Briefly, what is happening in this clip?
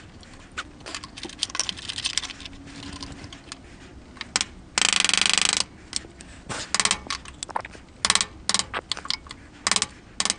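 Hand woodworking on a small box: a run of sharp knocks at irregular intervals.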